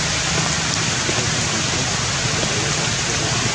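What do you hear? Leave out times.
Steady rain falling on tree foliage: an even hiss with scattered single drops ticking through it.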